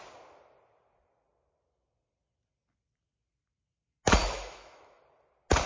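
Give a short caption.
Pistol shots fired one at a time, about thirteen in all: a single shot early on, a pause.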